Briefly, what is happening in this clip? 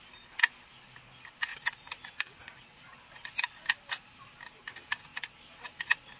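Steel hand tools clicking and clinking irregularly against the metal of a motorcycle's shifter bracket and linkage as the bolts are worked with a wrench and tools are picked up from concrete.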